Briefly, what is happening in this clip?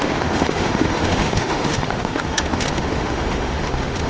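Heavy rain on a tent's fabric, heard from inside the tent: a dense, steady hiss with scattered sharper drop hits.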